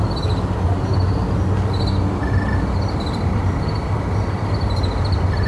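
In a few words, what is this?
chirping animal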